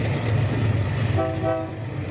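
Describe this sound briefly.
Five diesel-electric freight locomotives (GE AC44i, C36-7 and SD38M) working at full power up a steep grade, their engines a deep steady drone that grows louder as they approach.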